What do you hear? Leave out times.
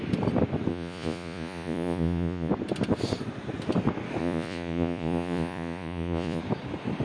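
Road noise from a car driving along a city street, with wind buffeting the phone's microphone in a steady, crackly rush.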